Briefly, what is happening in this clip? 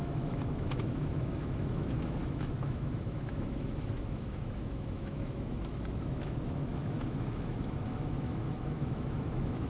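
Car engine and road noise heard from inside the cabin while driving at a steady pace, a constant low rumble with a faint hum that slowly rises and falls in pitch.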